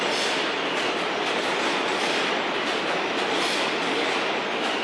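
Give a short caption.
New York City subway R160 train running past on the near track and slowing into the station.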